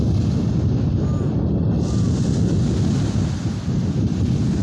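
Wind buffeting the microphone over small waves breaking on a sandy beach: a steady, heavy rumbling hiss.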